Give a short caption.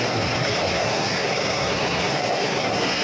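Waterfall running high with muddy floodwater, a steady rush of water pouring down a rock chute.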